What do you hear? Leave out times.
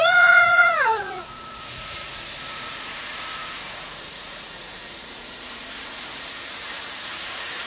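Align T-Rex 450 SE electric R/C helicopter spooling up.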